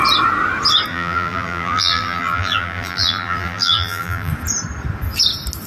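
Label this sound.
bird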